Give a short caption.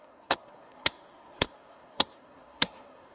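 Hatchet chopping along the edge of a wooden board held upright on a stump, hewing a bow drill fireboard down to thickness.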